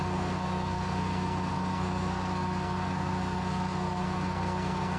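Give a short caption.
1953 Detroit Diesel 3-71 power unit, a three-cylinder two-stroke diesel, running at a steady speed.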